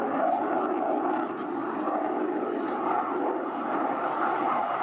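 MiG-29 fighter's twin RD-33 turbofan engines: loud, steady jet noise as the aircraft flies its display overhead.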